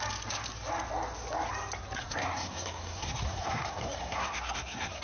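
A Staffordshire bull terrier cross moving about on concrete, its claws tapping and clicking in quick irregular steps.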